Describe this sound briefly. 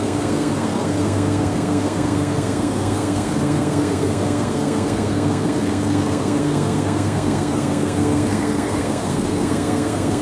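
Ring rolling machine running steadily as it rolls a red-hot forged ring: a constant loud mechanical drone with a steady hum over dense hiss.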